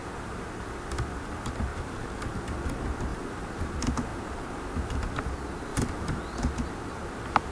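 Computer keyboard being typed on: slow, irregular single keystrokes clicking.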